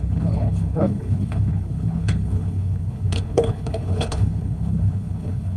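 A boat engine idles with a steady low hum while a muskie is held in the water alongside. A few small splashes and sharp knocks come about three to four seconds in.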